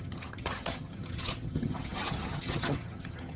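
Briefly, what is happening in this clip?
Plastic food packets crinkling and rustling as they are handled and pulled out of a cardboard box.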